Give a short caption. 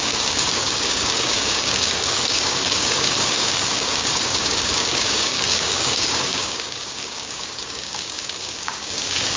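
Steady rain: a dense, even hiss with scattered louder drop hits.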